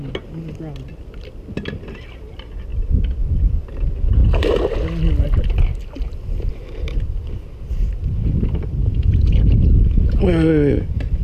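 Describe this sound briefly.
Wind rumbling on the microphone and water sloshing around a small inflatable boat, with a few short shouts and scattered knocks.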